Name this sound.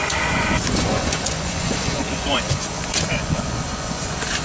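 car window glass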